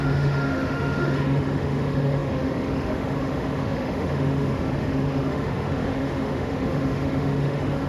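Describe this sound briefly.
Steady rumbling noise of a foundry furnace and the flames as molten bronze is poured into a bell mould, over a constant low hum. Brief high, whistle-like tones come and go several times.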